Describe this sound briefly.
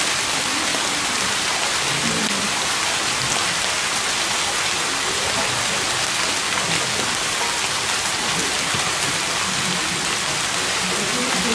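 Steady rain-like hiss throughout.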